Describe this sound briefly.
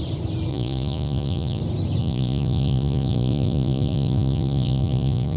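Train passing with a steady low rumble that slowly grows louder.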